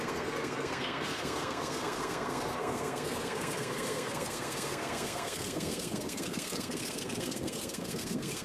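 Light aircraft's piston engine and propeller running at low power, heard from the cockpit; the sound shifts about five and a half seconds in.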